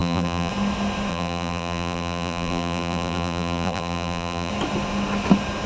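3D printer idling with a steady fan hum. A higher whine drops out about half a second in and comes back near the end. A few faint clicks come from paper being slid under the nozzle.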